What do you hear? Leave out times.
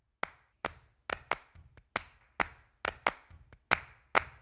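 Hand claps keeping a rhythmic beat.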